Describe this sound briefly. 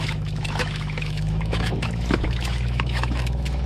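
Boat engine running steadily under way, with water splashing and rushing along the hull.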